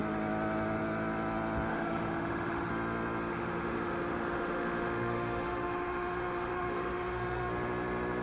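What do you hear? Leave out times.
Small two-stroke minibike engine under way.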